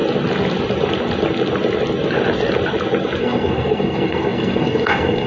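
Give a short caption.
Asam pedas curry gravy simmering in a metal wok while a ladle stirs it, a steady soft bubbling with small scrapes.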